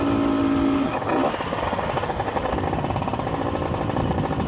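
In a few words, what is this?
motorcycle engine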